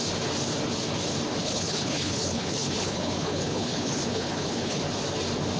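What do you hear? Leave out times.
A green chalkboard being wiped clean in repeated rubbing strokes. The sound is faint.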